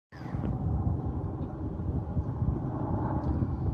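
Wind buffeting the phone's microphone outdoors: an irregular low rumble that comes in about a third of a second in and carries on unevenly.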